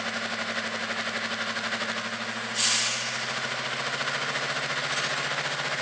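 BR Class 55 Deltic diesel locomotive idling at a standstill, its two Napier Deltic engines giving a steady hum. A short hiss of air comes from the brake system about three seconds in.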